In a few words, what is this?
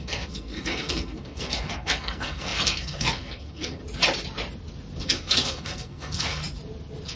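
rustling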